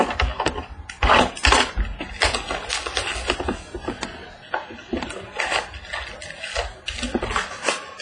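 A cardboard trading-card mini box being opened and handled, and its foil-wrapped pack pulled out: a run of sharp crackles, rustles and taps, loudest about one and a half seconds in.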